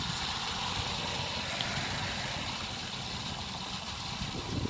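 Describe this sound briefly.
Wind and rolling noise from a bicycle in motion, heard through the camera riding with it: a steady rushing hiss.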